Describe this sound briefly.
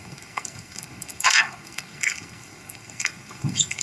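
Great tit at a wooden tray of sunflower seeds: scattered taps and knocks of beak and feet on the wood and seed husks.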